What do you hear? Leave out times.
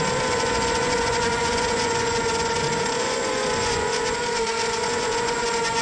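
The motors and propellers of a Wasp 280 FPV quadcopter whine steadily in flight, heard through its onboard camera's microphone. The pitch wavers slightly up and down as the throttle changes.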